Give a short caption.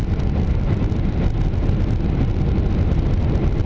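Jet airliner's engines at takeoff thrust, heard inside the cabin as a steady, loud low rumble through the takeoff roll, liftoff and initial climb.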